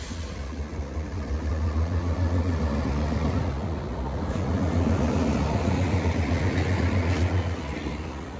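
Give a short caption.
Alco FPA diesel locomotive's engine throttling up, a deep pulsing rumble as it pulls away running light.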